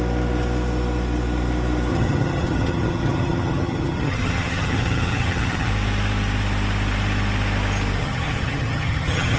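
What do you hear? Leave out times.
John Deere 1025R compact tractor's three-cylinder diesel engine running steadily while pulling a corn planter row unit through tilled soil. The sound changes abruptly at the shot cuts: it is louder.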